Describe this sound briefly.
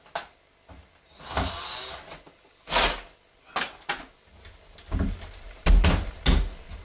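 Interior door being worked off its hinges by hand.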